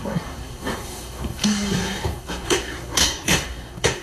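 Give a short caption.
A few sharp clicks and taps.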